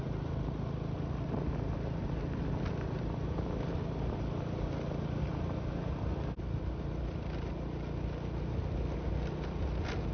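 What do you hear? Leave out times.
Motorbike engine running steadily while riding.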